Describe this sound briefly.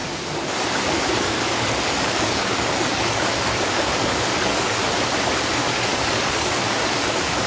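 Stream water rushing steadily.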